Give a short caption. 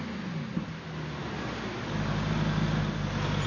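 Mercedes-Benz SLS AMG Black Series 6.2-litre V8 revving in an echoing underground car park.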